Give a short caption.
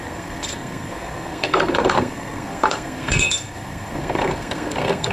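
Small steel tools and parts clicking and clinking as they are handled during a bit change on a milling machine's drill chuck, over a steady background hum.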